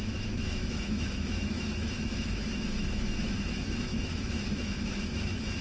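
Steady cockpit noise of an Airbus A320-214 taxiing, its CFM56-5B engines at idle: a continuous low rumble with a hiss of air and fans, and a faint steady high whine.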